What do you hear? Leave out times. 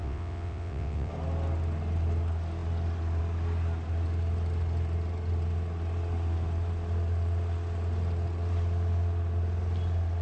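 Engine of a small wooden boat running steadily under way, a constant low drone with faint steady tones above it.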